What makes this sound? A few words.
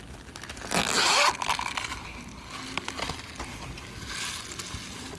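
zipper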